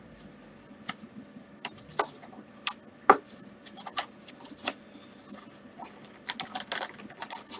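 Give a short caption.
Origami paper being handled.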